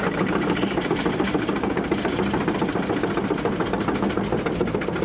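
Engine idling steadily with an even, rapid pulse.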